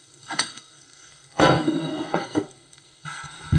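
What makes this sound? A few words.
plate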